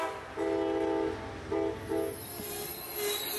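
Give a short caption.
Diesel locomotive air horns sounding several blasts in quick succession.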